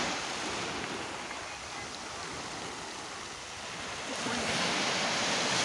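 Small waves breaking and washing up a shingle beach: one surge at the start, a quieter lull, then another wave from about four seconds in.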